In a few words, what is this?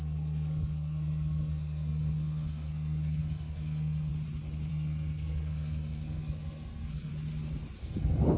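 machine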